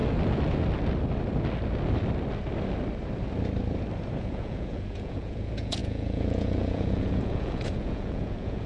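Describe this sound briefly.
BMW F800GS parallel-twin engine running steadily while riding a dirt track, with wind noise on the microphone.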